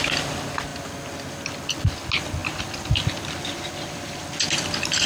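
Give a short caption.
Still-green elm leaves, loosened by a hard overnight freeze, falling like rain and faintly pattering and ticking as they land on the pavement and on the leaves already down. The ticks come irregularly, sometimes in quick clusters.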